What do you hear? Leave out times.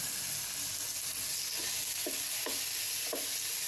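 Diced pork sizzling in hot oil with fried shallots and garlic in a non-stick wok.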